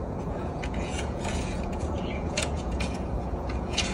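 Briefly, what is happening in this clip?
Irregular quick scratchy rustles and a few light clicks as a cat bats and claws at a dangling play string.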